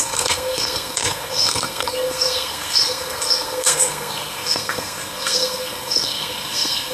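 A few sharp clicks, the loudest about a second in and another near four seconds, over a quiet background in which a bird chirps faintly, a short falling chirp about once a second.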